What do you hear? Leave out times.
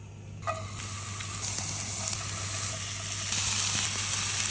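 Chopped bell peppers and onions sizzling in a frying pan.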